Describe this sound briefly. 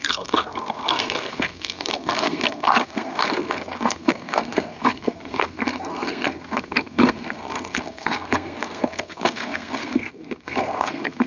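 Close-miked eating of a fried soboro bun, a streusel-topped fried bread with red bean filling. A faint paper rustle comes first as it is taken from its bag.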